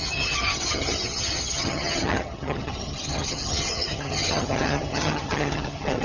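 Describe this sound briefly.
JCB tracked excavator's diesel engine running under load with a steady low hum, while the bucket digs and scrapes through soil in repeated stretches of rasping, crunching noise.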